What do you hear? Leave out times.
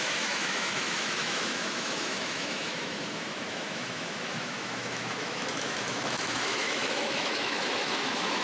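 Toy electric trains running on three-rail O-gauge tinplate track, giving a steady whirring rumble of wheels and motors.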